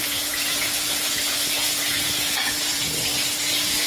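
A steady background hiss with a faint low hum under it. A single light click of cutlery against a plate comes about two and a half seconds in.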